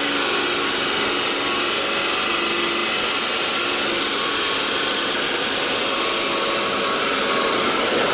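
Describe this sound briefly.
A few sharp metal knocks.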